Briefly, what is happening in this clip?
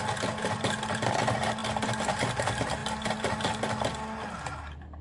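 Choken Bako coin-eating dog piggy bank running its small battery-powered motor and plastic gears: a fast mechanical rattle with a steady hum as the dog's head bobs down to 'eat' a coin.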